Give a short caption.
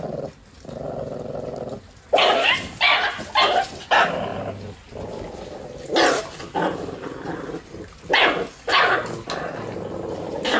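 Puppies growling over a piece of raw meat as they tug at it.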